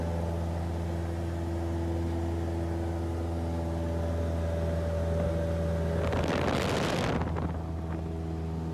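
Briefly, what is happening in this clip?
Cessna F152's four-cylinder piston engine and propeller droning steadily, heard from inside the cabin in flight.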